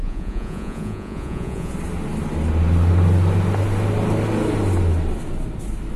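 Engine of a medium-sized bus pulling away. Its drone swells and rises in pitch from about two and a half seconds in, then drops away about five seconds in.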